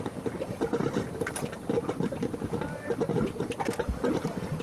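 Mud volcano vent gurgling and popping irregularly as gas bubbles burst through the mud and water in its crater.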